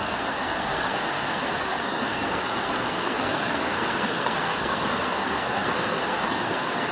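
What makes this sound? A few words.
stream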